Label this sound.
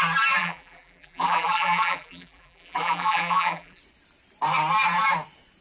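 goose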